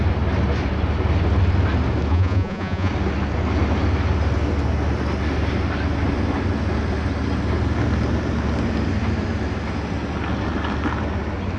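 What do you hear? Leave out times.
Diesel-hauled freight train running with a low engine rumble that gradually fades as it draws away.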